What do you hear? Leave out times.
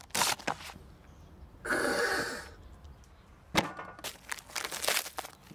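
Clear plastic film crackling and crinkling in irregular bursts as it is peeled off a plastic meat tray.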